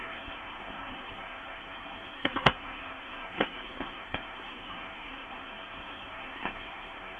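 Steady electrical hum and hiss, with a handful of sharp clicks scattered through.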